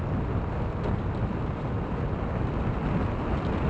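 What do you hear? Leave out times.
A bicycle rolling along a crushed-stone trail strewn with fallen leaves: a steady low rush of wind buffeting the microphone, over the crackle of tyres on gravel and leaves.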